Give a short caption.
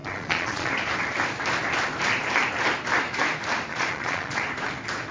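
A roomful of people applauding.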